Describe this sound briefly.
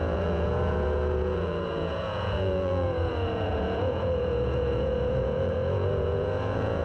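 Super sprint race car's engine running hard, heard up close from the car itself.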